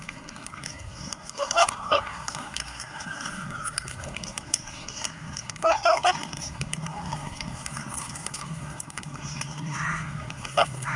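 Rose-ringed parakeets feeding on scattered grain: short wavy squawks about one and a half and five and a half seconds in and a few more near the end, over light pecking clicks. A loud thump comes right at the end.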